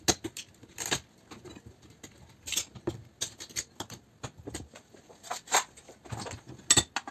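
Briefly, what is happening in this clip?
Wire cutters and pliers working on small metal and plastic lamp parts: an irregular run of sharp clicks, snips and snaps as wires are cut off and pieces are handled and set down on the workbench.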